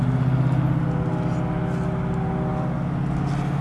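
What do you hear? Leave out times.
A steady low machine hum, a motor or engine running.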